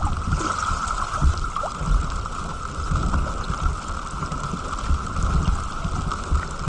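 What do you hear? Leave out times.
Wind buffeting the camera microphone in irregular low gusts, with water rushing and gurgling along a sailing dinghy's hull, over a steady high whine.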